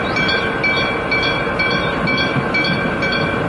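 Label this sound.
crossing bell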